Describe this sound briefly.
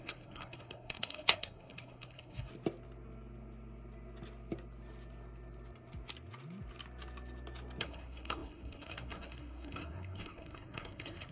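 Irregular light plastic clicks and taps as hands work the plastic housing of a Honda Civic instrument cluster, pressing and prying its retaining clips to release it. A faint steady low hum runs underneath.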